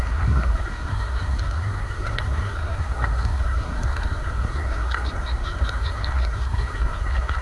Dubelohstraße, Paderborn, Deutschland - Fischteiche unter Wasser
Mayor Franz-Georg
when you imagined
this place
over a hundred years ago
as the favourite walk
of the people
and the adornment
of the town
did you forehear
the noise of the cars
and the trains
even deep down
in the lake?
What are the swans
the geese and the ducks
dreaming about?
What were you doing
up there in the elm
and what did you hear
when you fell?
Can you hear me?
14 July 2020, 18:00